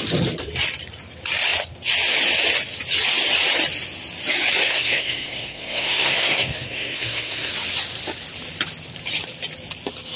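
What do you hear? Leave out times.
Irregular rustling and crackling, like dry plant material being handled or trodden.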